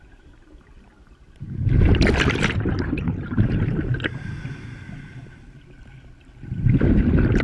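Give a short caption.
Scuba diver breathing through a regulator underwater.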